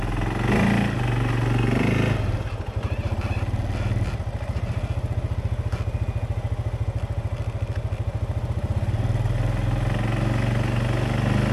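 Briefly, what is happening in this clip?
Off-road vehicle engine running steadily under way on a trail.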